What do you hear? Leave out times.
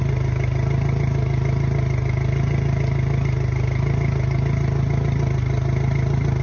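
Yamaha 150 hp four-stroke outboard, an inline four-cylinder, idling steadily just after starting, with its propeller turning in gear out of the water.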